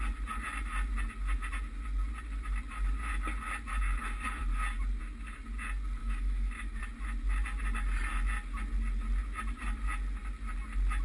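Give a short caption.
Lifted Suburban driving over rough grassland, heard from a camera mounted outside.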